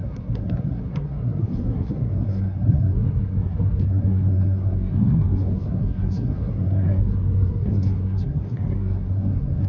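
Ford Ranger pickup heard from inside the cab, its engine running with a steady low hum as it drives through floodwater, with scattered short splashes and ticks of water against the truck.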